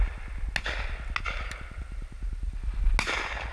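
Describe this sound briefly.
Shotguns firing at driven birds: about a dozen reports spread irregularly, a few loud and close, the rest fainter and further off, each trailing away in an echo. A steady low rumble runs underneath.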